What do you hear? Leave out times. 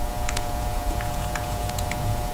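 Light, irregular clicks and taps of a watchmaker's hand-removal tool and fingers on a plastic dial-protector sheet as the hands are lifted off a watch dial.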